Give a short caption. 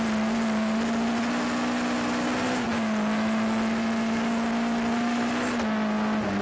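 Rally car engine heard from inside the cabin, driven hard at high revs. The pitch drops briefly and climbs again many times through the stretch as the driver lifts and changes gear.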